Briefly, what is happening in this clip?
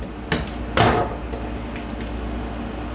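Kitchen knife whacking into a frozen ear of sweet corn on a plastic cutting board: three sharp knocks in quick succession.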